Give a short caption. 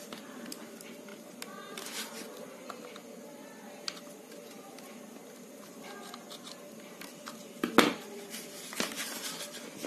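Small screwdriver prying at the plastic locking tabs of a hot air gun's nozzle cover: scattered light plastic clicks and scrapes.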